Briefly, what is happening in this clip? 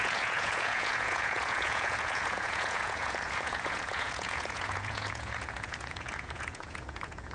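Audience applauding, starting suddenly and loudly.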